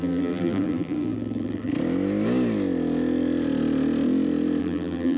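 Enduro dirt bike engine running close by under throttle, with one quick rev that rises and falls about two and a half seconds in, then holding a steady pitch.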